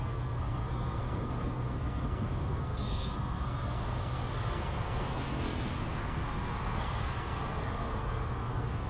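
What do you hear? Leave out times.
Steady road noise of a motorcycle riding through town traffic: engine and wind rushing without a break.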